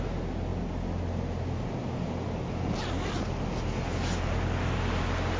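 Steady low rumble of wind noise, with a few brief rustles about three to four and a half seconds in.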